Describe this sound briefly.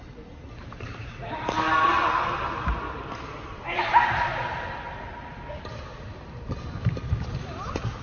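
Badminton doubles rally: repeated sharp racket strikes on the shuttlecock and quick footfalls on the court, in a large sports hall.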